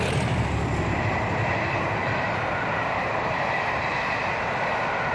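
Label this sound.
diesel train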